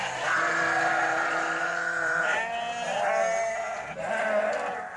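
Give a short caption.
Several sheep bleating, their calls overlapping one after another.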